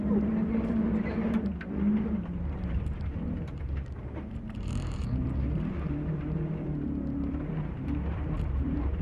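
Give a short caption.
A small car's engine, heard from inside the cabin and driven hard on a dirt track, revving up and dropping back again and again through the corners, over a constant low rumble from the tyres and body, with a few sharp knocks.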